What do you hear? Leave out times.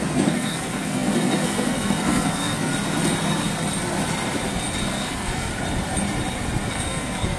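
Inclined conveyor running under power, its drive and chain making a steady, loud mechanical noise.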